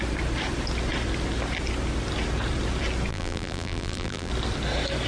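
A person chewing food, faint and close, with soft scattered clicks.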